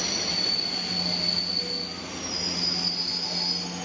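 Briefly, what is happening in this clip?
Senseki Line electric commuter train pulling in alongside a platform and slowing to a stop, its wheels and brakes squealing with several high tones over a steady low motor hum and rumble.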